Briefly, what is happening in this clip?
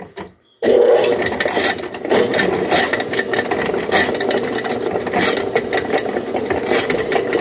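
Electric drain-cleaning machine motor running, spinning a steel snake cable down a clogged kitchen sink drain, with a fast clicking rattle of the cable.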